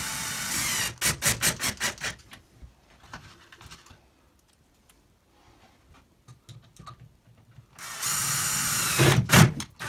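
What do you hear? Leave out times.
Compact Bosch cordless drill-driver driving screws through metal brackets, in about six short runs of a steady whine, each ending in a quick rattle of clicks as the screw goes home.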